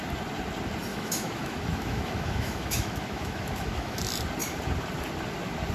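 Steady low background rumble with a few brief rustles and taps as cloth is smoothed and folded on a glass-topped table.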